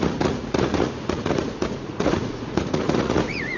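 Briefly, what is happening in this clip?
Aerial fireworks going off in quick, continuous succession.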